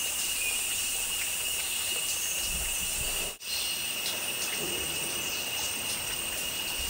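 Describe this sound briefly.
Tropical rainforest ambience: a steady high-pitched insect drone with scattered short bird calls.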